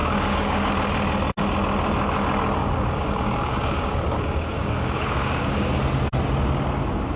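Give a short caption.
Steady city street traffic noise from passing vehicles.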